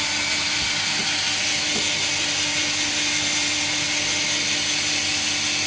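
Value rotary-vane vacuum pump running steadily: an even mechanical hiss with a low hum underneath.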